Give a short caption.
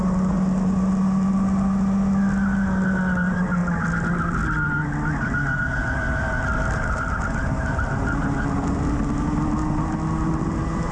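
Rotax two-stroke racing kart engine heard onboard at racing speed, its pitch climbing as it accelerates out of each corner and dropping as it brakes for the next, several times over.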